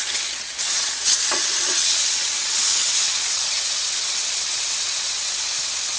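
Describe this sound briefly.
Elk steak sizzling in a hot enamelled cast-iron pan: a steady high hiss of searing fat and juices with scattered small pops and crackles.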